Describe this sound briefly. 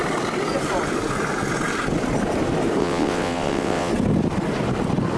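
Steady rumble and rattle of a moving passenger train, heard from inside the carriage.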